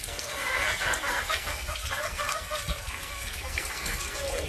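Pungsan puppies growling as they play-fight, a wavering growl running almost without break that dips in pitch near the end.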